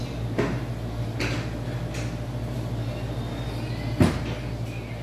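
Fabric lifting straps being handled and fitted around the wrists: a few short scrapes and rustles, and one sharper knock about four seconds in, over a steady low hum.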